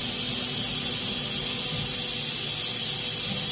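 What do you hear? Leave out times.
2002 Saacke HGI 4 CNC hob sharpening machine running with a steady hum and hiss during its automatic probing cycle, as the touch probe is moved up to the hob's teeth.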